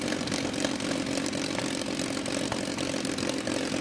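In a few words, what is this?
aircraft engine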